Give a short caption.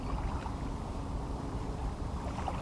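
Steady low rumble of water lapping at the river shore.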